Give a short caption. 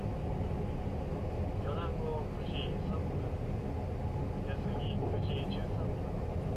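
Steady running rumble of a 285-series electric sleeper train, heard from inside a compartment. The conductor's announcement comes faintly through the compartment speaker on top of it, too quiet to make out.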